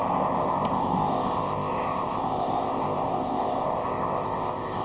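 Steady rush of road traffic, cars passing close by on a busy road.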